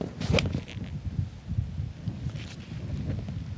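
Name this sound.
golf shot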